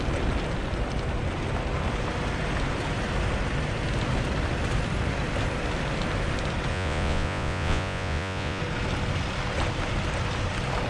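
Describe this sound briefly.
Motorhome driving on a rough, badly broken gravel track, heard from a camera mounted on its outside: steady wind rush on the microphone over a heavy rumble of tyres and running gear, with a faint steady hum.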